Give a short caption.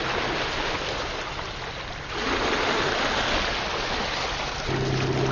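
Small waves washing and lapping against rocks, with wind noise.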